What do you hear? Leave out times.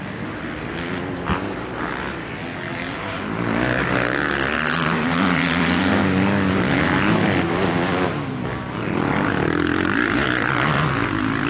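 FPV quadcopter's motors and propellers whining through rushing air, the pitch wavering up and down as the throttle changes, in repeated swells with brief dips.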